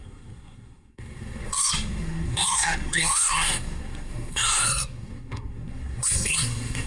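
Squeaky rubber toys being squashed under a car tyre, letting out about half a dozen short, high squeals that bend up and down in pitch, over the low steady hum of the car's engine.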